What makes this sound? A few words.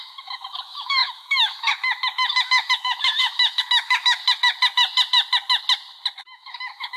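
gull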